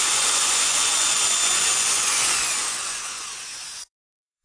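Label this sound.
electric drill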